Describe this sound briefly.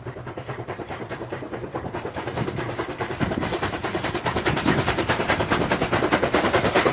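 Steam locomotive hauling a train of passenger coaches, approaching and growing steadily louder, its rapid exhaust beats coming through more and more strongly.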